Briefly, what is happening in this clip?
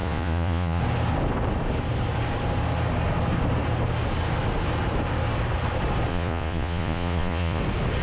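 Wind buffeting the microphone over rushing water and the steady low drone of a Honda 115 four-stroke outboard running at speed.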